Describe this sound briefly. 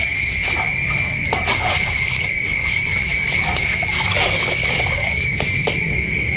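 Water trickling and dripping out of a plastic colander of small washed fish into a plastic basin, with a few short clicks as the colander is handled.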